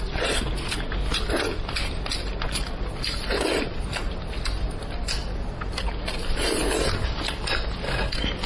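Close-miked mouth sounds of chewing cooked head meat: a run of quick wet clicks and lip smacks, with a few louder squelches. Plastic-gloved fingers pull at the meat.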